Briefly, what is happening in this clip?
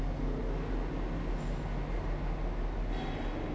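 Open-top Mazda MX-5 (ND Roadster) creeping through a ferry's enclosed vehicle deck: a steady low rumble of engine and deck noise.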